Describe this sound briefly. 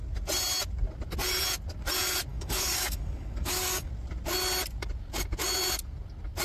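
Cordless drill-driver running in short bursts, about twenty in quick succession, each a brief motor whine as it backs out the screws holding the CD drives in a steel tower case.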